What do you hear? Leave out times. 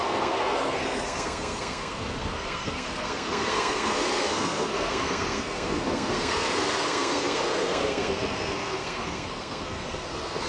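Tank wagons of a freight train rolling past at speed close by.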